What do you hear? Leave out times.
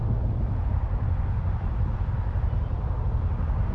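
Motorcycle riding in slow traffic: a steady low rumble of the engine mixed with wind buffeting on the microphone.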